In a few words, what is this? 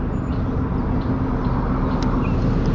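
engine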